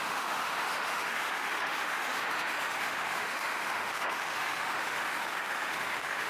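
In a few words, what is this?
applause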